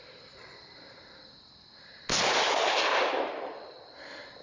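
A single rifle shot from a Del-ton AR-15, about two seconds in, its sharp report echoing and dying away over about a second and a half.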